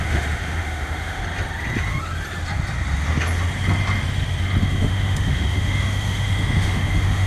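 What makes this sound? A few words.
dump truck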